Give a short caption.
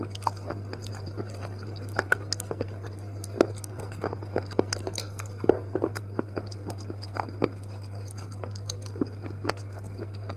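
Close-up chewing and crunching of wet chalk paste, with irregular crisp crunches and wet mouth sounds.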